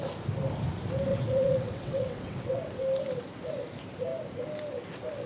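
A bird calling with a long series of low, hollow cooing notes, repeated in a loose rhythm. The later notes rise and fall slightly.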